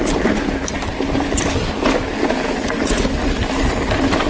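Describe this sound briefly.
Mountain bike descending a dry dirt trail: tyres crunching and rattling over loose dirt and rocks, with frequent sharp knocks from bumps.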